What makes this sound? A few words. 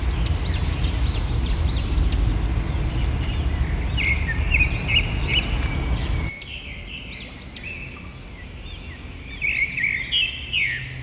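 bird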